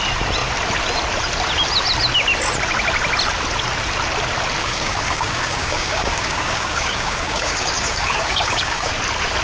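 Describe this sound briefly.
Steady outdoor rushing like running water, with birds calling over it.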